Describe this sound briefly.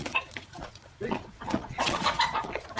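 Chickens clucking and squawking.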